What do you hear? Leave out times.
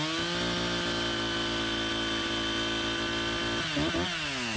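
Ported Echo CS-590 two-stroke chainsaw with an 8-pin rim sprocket revving to full throttle and cutting through large wooden blocks, about three cuts in a row. In each cut the engine pitch drops to a lower, steady note under load and rises again as it comes free. The saw holds its revs with the larger sprocket rather than bogging.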